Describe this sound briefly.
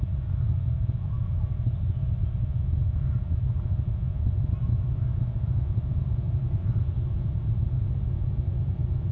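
A steady low rumble throughout, with short bird calls over it.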